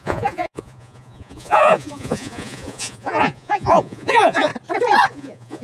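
People's voices calling out in short shouts, over a faint steady low hum.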